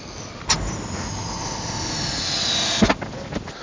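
Vehicle scissor ramp being lowered with a car on it: a click about three-quarters of a second in, then a steady hiss with a high whine falling in pitch as it descends, ending in a clunk just after three seconds as it comes down.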